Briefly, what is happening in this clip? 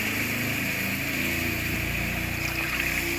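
Steady sizzling and bubbling as water boils up in the hot oil around oil-roasted semolina in a pan, stirred with a silicone spatula.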